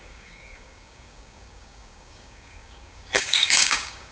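A BSA Lightning XL SE gas-ram break-barrel air rifle fires once, a sharp crack about three and a half seconds in, followed within half a second by a few quieter cracks.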